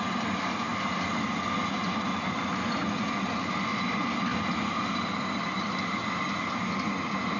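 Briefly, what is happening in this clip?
BR Class 8F 2-8-0 steam locomotive moving slowly with a freight train, its motion and the wagon wheels making a steady rumble.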